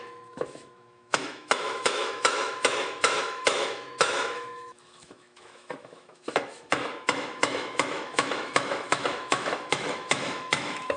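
Rubber mallet tapping the end of a 5 hp Briggs & Stratton engine's crankshaft to work the sump cover off past the shaft. Quick repeated strikes, about three a second, come in several runs with short pauses, and the metal rings after each one.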